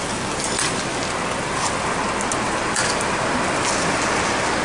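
Sharp snapping cracks, two of them about two seconds apart, over a steady hiss.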